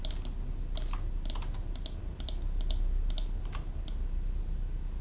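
Computer keyboard and mouse clicking, a couple of irregular clicks a second, over a steady low hum.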